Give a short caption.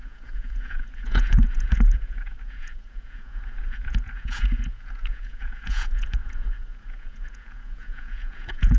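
Snowboard riding down steep powder, heard through a head-mounted action camera. There is a steady rush of wind and snow noise, broken by repeated low thumps and knocks as the board hits and turns through the snow.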